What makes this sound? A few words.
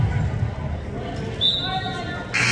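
basketball game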